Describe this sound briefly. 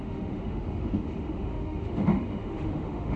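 Malioboro Ekspres passenger train running along the track at speed: a steady rolling rumble of wheels on rail.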